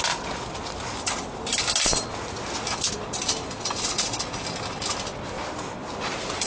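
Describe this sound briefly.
Steel parts and clamps clanking and clicking on a perforated steel welding table as tube frames and fixtures are positioned and clamped.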